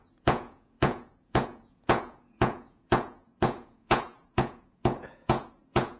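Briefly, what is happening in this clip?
Long wooden rolling pin beating a sheet of tourtière pastry dough on a table.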